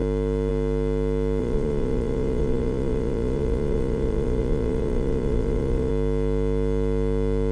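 A steady electrical hum made of several held tones at once, unchanging in pitch and level, cutting off suddenly at the end.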